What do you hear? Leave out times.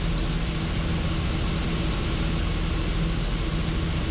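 Helicopter engine and rotor running steadily: a loud, even drone with a constant low hum, unchanging throughout.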